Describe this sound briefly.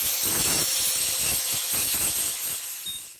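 Electric angle grinder running at full speed and grinding a piece of hardened steel from an iron-crusher blade: a steady high whine over a harsh grinding hiss that rises and falls as the disc bites.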